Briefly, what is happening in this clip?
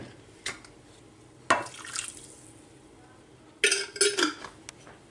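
Cooking utensils and cookware clinking and clattering.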